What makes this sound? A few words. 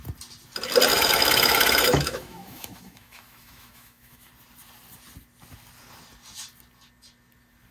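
sewing machine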